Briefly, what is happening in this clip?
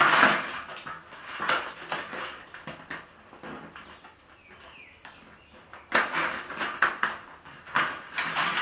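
Clattering and scraping of a sheet-metal fluorescent light housing as the old wiring is pulled out of its channel by hand.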